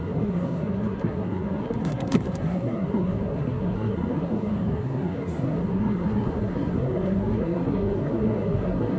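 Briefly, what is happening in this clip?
Car engine and traffic rumble heard from inside the car's cabin, steady while it waits in a traffic queue.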